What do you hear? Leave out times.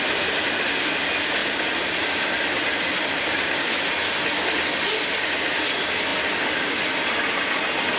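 Freight cars of a manifest train rolling past at speed: a steady, loud rumble and clatter of steel wheels on the rails that does not let up.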